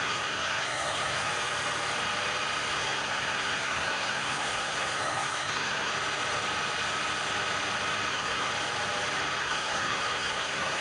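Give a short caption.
Wood-turning lathe running steadily, with a hand tool held against the spinning wood.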